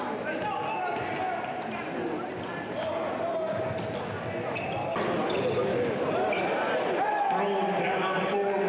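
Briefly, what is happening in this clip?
Live gym sound of a basketball game: a ball dribbling on a hardwood court amid players' and spectators' voices.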